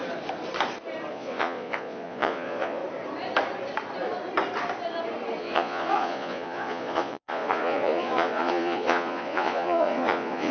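Table tennis rally: the ball clicking back and forth off paddles and a Pongori table, a sharp tock about every half second, over a murmur of voices. The sound cuts out for an instant about seven seconds in.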